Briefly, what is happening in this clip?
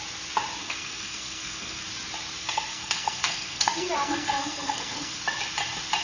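Raw rice sizzling as it fries in oil in a saucepan, stirred with a wooden spoon.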